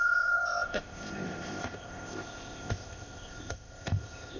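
Hand hoes chopping into earth and tree roots as a stump is dug out: about five sharp strikes, roughly one a second. A rooster's crow trails off in the first second.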